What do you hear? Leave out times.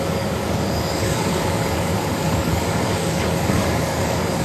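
Bosch BGS21X320 bagless canister vacuum cleaner running steadily, a constant rush of suction with a steady whine, as its wand vacuums scattered flowers off a hard floor.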